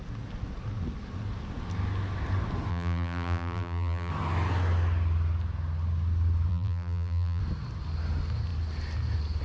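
Wind rushing over the microphone and road noise from a road bicycle in motion, with a motor vehicle going past that swells up and fades away around the middle.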